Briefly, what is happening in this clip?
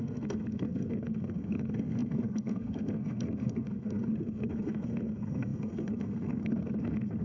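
Fat bike moving along a dirt trail: a steady rumble of the wide tyres, with many small clicks and ticks.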